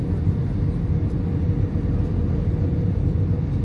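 Steady cabin noise inside an Airbus A320 airliner in flight: a low, even rumble of engines and airflow with a faint steady hum above it.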